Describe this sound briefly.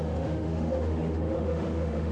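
A towboat's twin outboard engines running hard under load, a steady drone with churning prop wash, as they strain on a towline to pull a grounded boat free.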